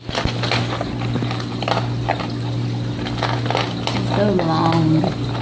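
Aquarium filter running: a steady low hum with irregular bubbling clicks. A brief low voice sound comes in about four and a half seconds in.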